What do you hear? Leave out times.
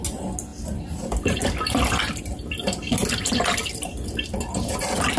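Wet mushroom pieces being lifted by hand out of a tub of water into a metal mesh strainer in a sink: irregular splashing and dripping.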